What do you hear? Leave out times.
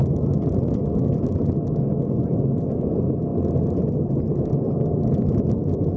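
Subaru rally car driving a gravel stage, heard from inside the cabin: steady engine and road noise, with small stones ticking against the car now and then.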